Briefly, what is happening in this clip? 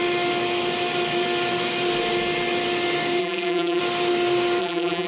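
Vacuum cleaner running steadily with a high whine as its hose-fed nozzle is worked over a mattress.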